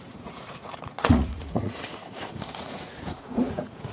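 Plastic wrapping of a compressed bale of wood shavings crinkling and rustling as it is pulled open by hand, with a thump about a second in as the bale is handled.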